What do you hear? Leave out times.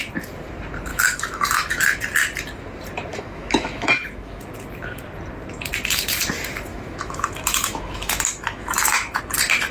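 Crab shell and legs cracking and crunching in the hands and between the teeth while she chews, in irregular clusters of short crackling clicks, with now and then a click against the ceramic plate.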